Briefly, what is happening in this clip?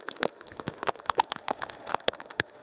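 Rain shower: a dense, irregular stream of raindrop ticks hitting a hard surface close to the microphone.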